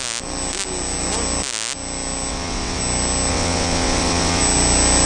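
Steady electrical hum and buzz on a radio broadcast with no commentary, made of several even pitched lines and a thin high whine. About two short bursts of static with warbling whistles break in during the first two seconds.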